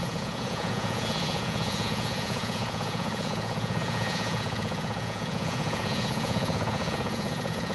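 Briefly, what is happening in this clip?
Mil Mi-17 helicopter running on the ground: its twin turboshaft engines whine steadily over the noise of the turning main rotor.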